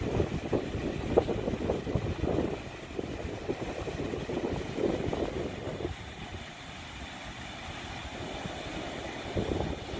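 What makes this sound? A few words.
wind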